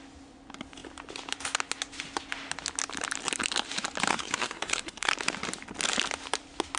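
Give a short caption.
Clear plastic bags crinkling and rustling as the sealed kit parts inside are handled and turned over, busiest through the first two-thirds, with a faint steady hum underneath.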